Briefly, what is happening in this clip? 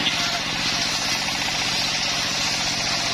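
Homemade circular sawmill running steadily, its large circular blade ripping timber boards under a constant machine hum.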